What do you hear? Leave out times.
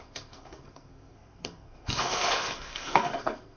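Foil trading-card pack wrappers crinkling and tearing as they are handled and opened, in a string of short crackles.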